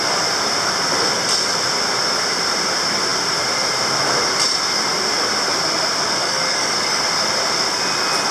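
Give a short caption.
Pond aerator churning the water of a shrimp-fishing pond: a steady rushing hiss with a few faint clicks.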